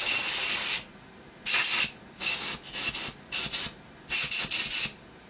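A series of short hissing bursts: one lasting about a second at the start, then several shorter ones, bunched close together near the end.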